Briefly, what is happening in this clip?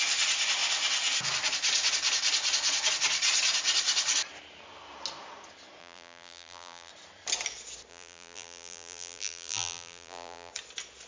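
Hand sanding on the cleaver in rapid back-and-forth rubbing strokes, in several separate bursts.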